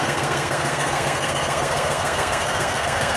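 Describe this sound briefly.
1998 Harley-Davidson Electra Glide Classic's 1340 cc Evolution V-twin starting and settling into a steady idle.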